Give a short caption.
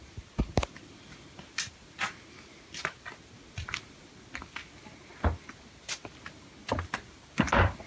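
Footsteps on flat stone slabs: light taps at an even walking pace.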